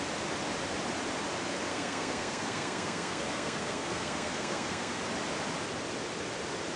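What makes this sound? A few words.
stream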